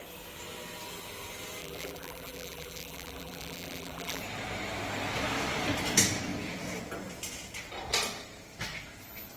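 Automatic fabric spreading machine's carriage running along the cutting table, laying fabric. Its running noise swells to a peak about six seconds in and then eases, with a few sharp clacks around six and eight seconds in.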